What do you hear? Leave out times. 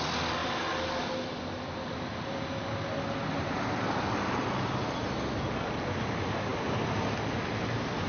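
Roadside traffic noise with vehicle engines running.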